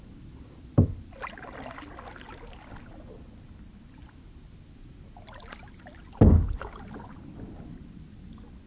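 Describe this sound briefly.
Kayak paddling: water splashing and dripping off the paddle blade over several strokes.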